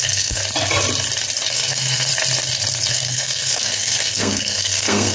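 Cumin seeds and chopped green chilli sizzling and crackling steadily in hot oil in a pressure cooker: the seeds being tempered before the spices go in.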